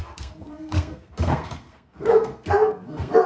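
A Great Pyrenees barking during play: a run of about six short, deep barks.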